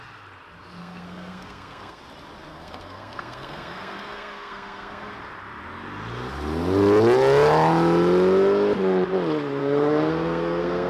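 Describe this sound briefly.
Several performance cars accelerate hard away one after another. Each engine revs up, rising in pitch, and drops back at the gear changes.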